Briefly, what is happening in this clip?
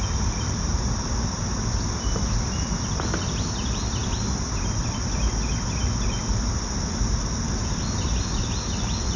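Late-summer insect chorus of crickets: a steady high trill.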